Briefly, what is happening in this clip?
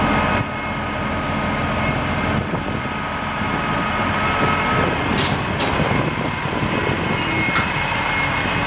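Engines of heavy forklift and telehandler machines running steadily, with a thin steady whine over them.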